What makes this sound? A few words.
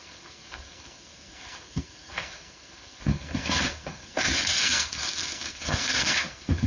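plastic bag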